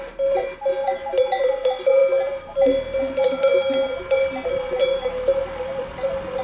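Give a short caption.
Many bells worn by a grazing flock of sheep, ringing and clanking together with lots of overlapping tones.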